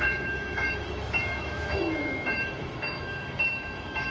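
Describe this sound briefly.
Light-rail train running with a steady high-pitched wheel squeal over a low rumble, the sign of steel wheels grinding on a tight street curve.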